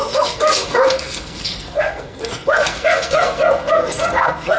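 Dogs at a kennel fence giving short, high-pitched barks and yelps in quick succession, about three a second. The loudest comes just before the end.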